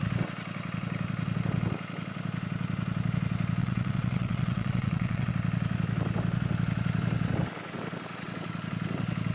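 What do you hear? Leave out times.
Ducati Panigale V4's V4 engine idling steadily.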